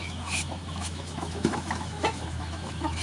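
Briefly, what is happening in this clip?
Chickens clucking.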